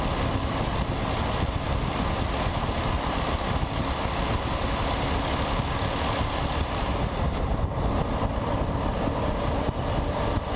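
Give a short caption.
Volvo FMX 460's 13-litre straight-six diesel running steadily at road speed, loud through a broken exhaust that leaves it effectively straight-piped, blended with a constant rush of road and air noise.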